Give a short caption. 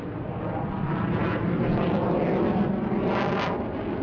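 F-16 Fighting Falcon fighter jets flying past, their jet noise loud throughout.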